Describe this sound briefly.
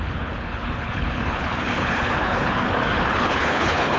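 Airbus A350 jet departing.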